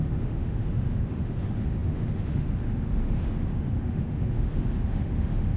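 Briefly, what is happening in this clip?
Airbus A350-900 cabin noise during the takeoff climb: the Rolls-Royce Trent XWB engines and airflow give a steady, even rumble heard from an economy seat.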